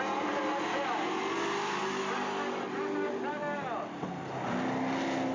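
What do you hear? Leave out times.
Dirt-track race trucks running laps, their engines rising and falling in pitch over and over as they accelerate on the straights and lift off for the turns.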